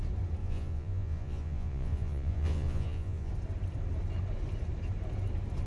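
Nissan NV350 van driving, heard from inside the cabin: a steady low rumble of engine and road noise.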